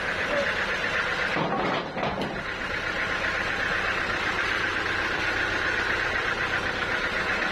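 Sawmill machinery running steadily with a fine, fast rhythm, broken by a few sharp knocks about one and a half seconds in.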